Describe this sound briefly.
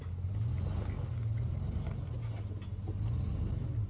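Pickup truck's engine running at low revs as the truck crawls over rocks, its note rising and falling with small throttle changes.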